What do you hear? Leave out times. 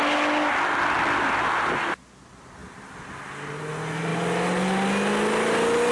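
A run of performance cars accelerating hard away one after another, each engine rising in pitch and dropping back at gear changes, with abrupt cuts between cars.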